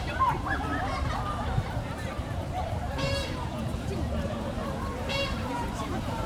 Soundscapes > Urban
Climate Justice March – Gwanghwamun, Seoul
UID: KR-SEOUL-20250927-1500-001 Recorded during a climate justice march (2025기후정의행진) in central Seoul. The procession passes through Gwanghwamun and Sejong-daero with voices, whistles from traffic safety staff, laughter, horns, and surrounding traffic. Over the everyday noise of the Gwanghwamun area, voices and laughter, whistles and horns from traffic safety staff, and the overlapping footsteps of people moving together momentarily shift the rhythm of the city into a different tempo.